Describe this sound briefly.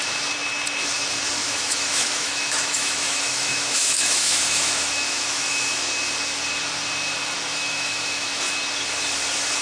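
A shovel digging into a pile of loose soil and tipping it into a wheelbarrow.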